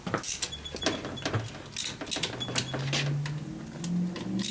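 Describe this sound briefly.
Metal hand tools and engine parts clinking, tapping and clicking against a Harley-Davidson Evolution engine case on a workbench, in irregular runs of sharp clicks.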